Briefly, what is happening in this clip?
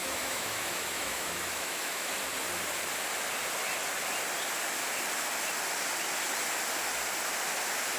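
Rushing white water of river rapids: a steady, unbroken wash of water noise.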